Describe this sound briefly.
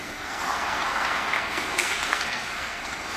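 Ice hockey arena noise: a steady din of skates scraping on the ice and crowd voices.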